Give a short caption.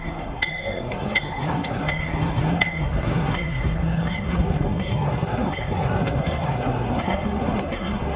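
Diesel switcher locomotive rolling slowly past close by.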